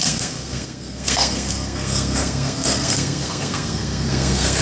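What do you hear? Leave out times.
Metal spoons scooping and scraping into the flesh of halved watermelons, with a few short sharp clicks among them over a steady low hum.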